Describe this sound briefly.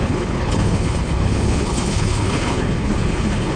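Car driving at night, heard inside the cabin: a steady low engine and road hum.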